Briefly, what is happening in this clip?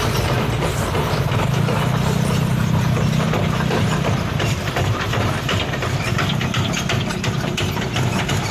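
Komatsu PC210 hydraulic excavator's diesel engine idling close by, with a dense rapid clatter over its steady running.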